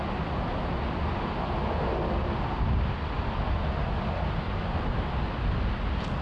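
Steady rushing outdoor noise, with wind buffeting the microphone in an uneven low rumble.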